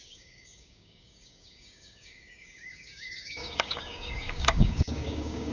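Several songbirds singing, with short chirps and trills overlapping. About three and a half seconds in, the sound cuts abruptly to a louder, steady rushing noise with a few sharp knocks.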